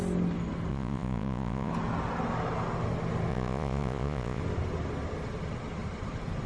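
Steady low rumble of a vehicle engine and road noise, with a sharp click right at the end.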